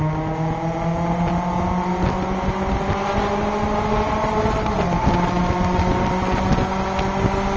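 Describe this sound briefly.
Mazda MX-5 Cup race car's four-cylinder engine heard from inside the cockpit.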